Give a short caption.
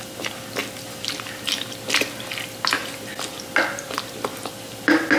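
Wooden spoon stirring chunky soup in a crock pot.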